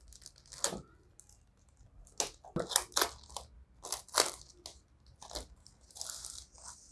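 Thin plastic wrapping crinkling as it is pulled open and off by hand: irregular sharp crackles, with a longer rustle near the end.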